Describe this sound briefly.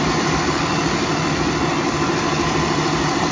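Tractor engine running steadily, driving a wheat thresher through its shaft as wheat sheaves are fed in.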